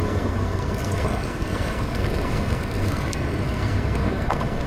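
Water running and dripping from a landing net as it is lifted out of the river, over a steady low rumble. One sharp click about four and a half seconds in.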